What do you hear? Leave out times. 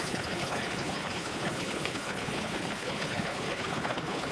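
Large-scale model trains running on an exhibition layout, with the rattle of wheels on track over the steady noise of a busy hall.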